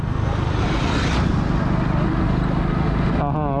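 A two-wheeler's engine running at a steady cruising speed, heard with wind and road noise on the microphone; a brief louder rush comes about a second in.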